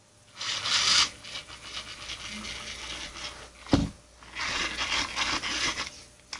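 Scratching and rustling on fabric or carpet close to the microphone, in two long spells, with a single knock about three and a half seconds in.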